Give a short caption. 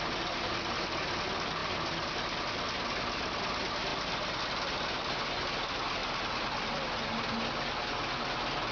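Large forklift's engine running steadily at an even speed.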